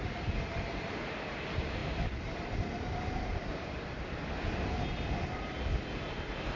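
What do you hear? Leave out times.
Boeing 767 jet engines running at low taxi power: a steady noise with a faint wavering whine over an uneven low rumble.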